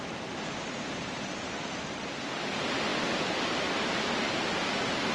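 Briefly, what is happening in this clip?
Rushing water of the Niagara River's falls and rapids.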